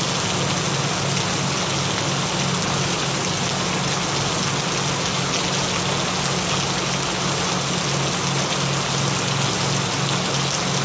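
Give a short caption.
Gentle steady rainfall, with low humming frequency tones under it that pulse in a fast even flutter and shift in pitch a couple of times.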